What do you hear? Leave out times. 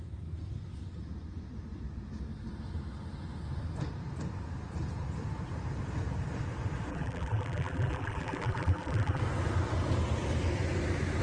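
SM30 diesel shunting locomotives and old passenger coaches. First the coaches roll slowly at the platform with a few sharp wheel clicks.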